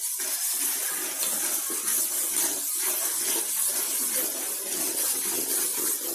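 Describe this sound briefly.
Onions, green chillies and ginger-garlic paste sizzling steadily in hot oil and ghee in a large aluminium pot, stirred with a ladle as they sauté.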